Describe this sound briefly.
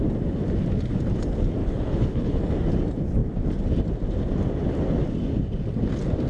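Wind buffeting a helmet-mounted action camera's microphone while a mountain bike rolls fast down a gravel trail, its tyres crunching over the loose surface.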